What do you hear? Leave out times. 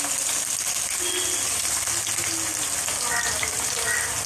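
Peanut and banana-flower vadai deep-frying in hot oil in a steel pan: a steady sizzle dotted with small crackling pops.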